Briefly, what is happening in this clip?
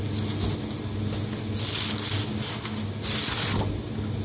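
Paper pages of a label sample book being turned by hand, with short rustles.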